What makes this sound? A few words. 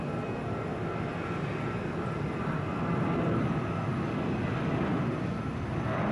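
jet engine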